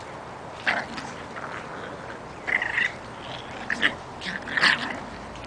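Boston Terrier puppies play-fighting, giving short high yips and squeaks about five times.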